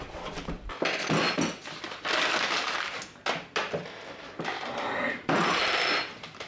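Sheets of paper being crumpled by hand in several noisy bursts of half a second to a second each, the last and loudest near the end.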